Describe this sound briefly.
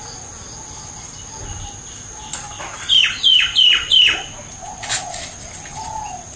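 Birds chirping now and then over a steady high drone of insects.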